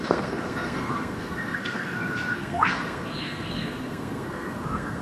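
Forest birds calling: short whistled notes and one loud, quickly rising whistle about two and a half seconds in, over a soft outdoor background hiss, with a few faint knocks and rustles near the start.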